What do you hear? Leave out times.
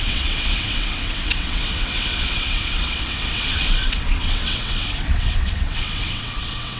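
Kawasaki KFX400 ATV's single-cylinder four-stroke engine running steadily under way on a dirt trail, with rumble from the ride on the microphone.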